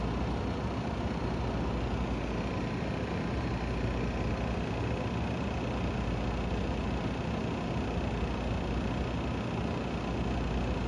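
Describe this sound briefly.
Saltwater aquarium's pump and aeration running: a steady low hum with the noise of rising air bubbles.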